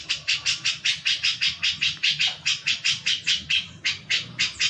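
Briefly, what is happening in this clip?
Grey-cheeked bulbul (cucak jenggot) giving its fast chattering besetan calls: long runs of rapidly repeated high notes, broken by short pauses.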